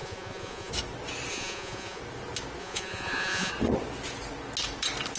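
Hand tools working small steel bolts on a motorcycle cylinder head: scattered sharp metal clicks and clinks, with one heavier knock about three and a half seconds in and a cluster of clicks near the end. A faint steady hum sits underneath.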